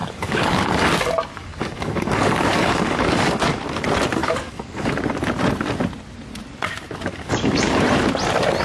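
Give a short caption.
Knife shaving a stick of firewood into a feather stick.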